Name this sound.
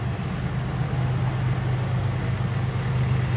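crossing bell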